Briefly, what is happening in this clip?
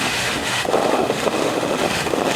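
Small Kumiai farm tractor's diesel engine running steadily as it pulls a loaded concrete-mixer trailer.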